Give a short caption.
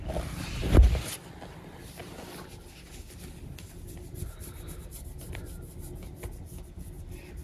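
Soft rustling and rubbing as a kitten brushes against slippers and a stroking hand.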